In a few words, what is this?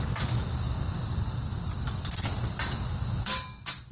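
torque wrench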